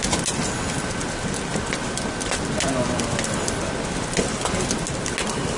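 Wood fire crackling, with irregular sharp pops from the burning logs; the loudest pops come about half a second in and near the end.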